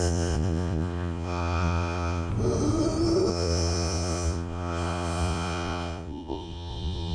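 Breathing sounds from the ghost woman, about four long noisy breaths over a low drone, cutting to a quieter stretch about six seconds in.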